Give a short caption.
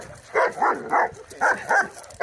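German Shepherd barking hard and fast in quick volleys of two to four barks, one volley after another without a break: reactive barking at another dog.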